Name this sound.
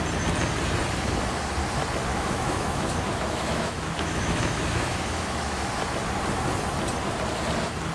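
vehicle noise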